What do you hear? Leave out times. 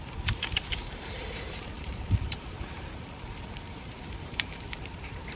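Charcoal fire under fish cooking on a flat stone slab: scattered sharp crackles and pops over a steady hiss.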